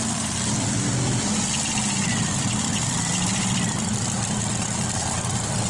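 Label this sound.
pulling tractor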